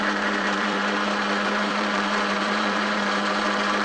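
Electric blender's motor running at a steady pitch, churning a wet green chutney in a glass jug, on a short run to mix in spices just added.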